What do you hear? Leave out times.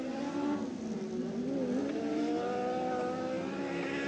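Lowered VW Beetle autocross cars racing on a dirt track, engines revving up and down as they work through the corners.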